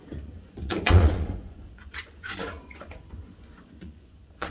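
Steel drawers of a US General 72-inch tool chest on ball-bearing slides: one drawer slides shut with a loud clunk about a second in, then another is pulled open, its tools rattling, with a sharp click near the end.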